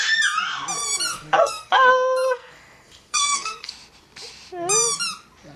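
Shetland sheepdog puppy giving short, high-pitched yips and whines, about half a dozen over a few seconds.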